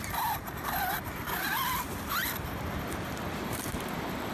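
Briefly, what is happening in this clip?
Electric motor of a Redcat MT8E BE6S 1/8-scale RC monster truck whining in short throttle bursts.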